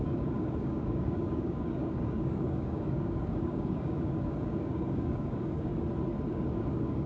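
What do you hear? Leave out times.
Steady cabin noise of a Boeing 737-900 in cruise, heard from a window seat over the wing: the constant rush of airflow and the drone of its CFM56-7B turbofan engines, with a thin steady whine running through it.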